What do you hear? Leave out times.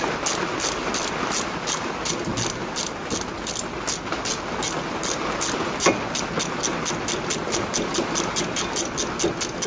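Socket ratchet clicking as it is swung back and forth to undo a brake caliper carrier bolt. A few scattered clicks come first.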